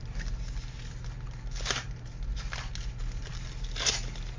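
Foil trading-card pack wrapper crinkling and being torn open by hand, in three short bursts, the loudest near the end.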